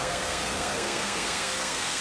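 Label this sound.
truck engine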